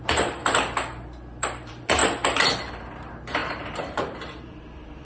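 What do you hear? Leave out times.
Air hockey puck and plastic mallets clacking in quick rallies of sharp hits and rebounds off the table's rails.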